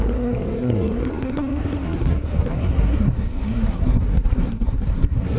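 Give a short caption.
2002 Suzuki GSX-R750's inline-four engine accelerating up through the gears.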